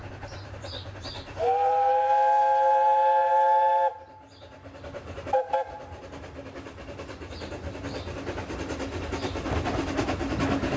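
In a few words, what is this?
steam locomotive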